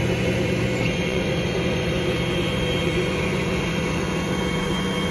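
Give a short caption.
TEVO Tornado 3D printer running a print: a steady fan hum.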